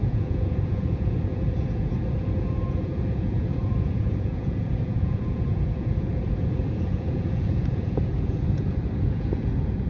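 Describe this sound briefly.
Steady low rumble of an Airbus A320's engines and rushing air, heard inside the passenger cabin during the descent, with a faint steady hum above it.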